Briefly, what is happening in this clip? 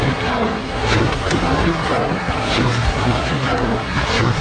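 Water rushing along the hull of a racing pair shell under way, with wind on the microphone.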